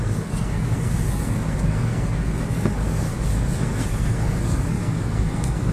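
Moscow 2.0 metro train running, heard from inside the car: a steady low rumble of wheels and motors with faint light ticks, as the train moves out past a station platform.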